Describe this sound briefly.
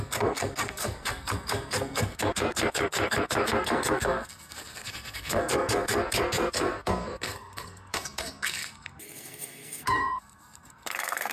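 A quick run of kitchen food-preparation sounds: rapid, rhythmic clicks and handling noise.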